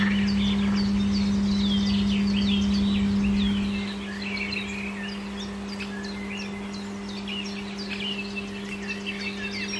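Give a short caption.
Small birds chirping and singing over a steady low hum.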